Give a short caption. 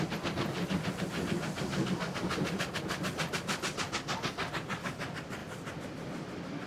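Three Victorian Railways steam locomotives, D³ 639, A² 986 and R761, approach and pass at speed as a triple-header.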